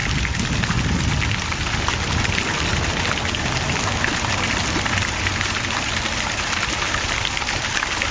Piazza Vittoria, Parabiago, fontana Piazza Vittoria
La fontana di P.zza della Vittoria col suo scrosciare di acqua sotto il faggio monumentale.